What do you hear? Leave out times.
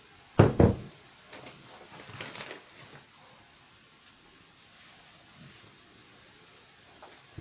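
Kitchen handling sounds of pizza dough being taken from a glass bowl and worked on a table.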